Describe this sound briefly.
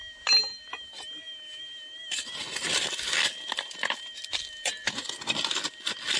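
Small steel-bladed shovel digging into stony, gravelly soil: irregular scrapes and clinks of the blade against rocks and loose stones.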